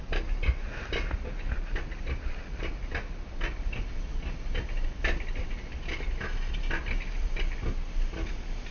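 Alpine coaster cart riding its metal rails up the lift section, with irregular clicks and clacks every few tenths of a second over a steady low rumble.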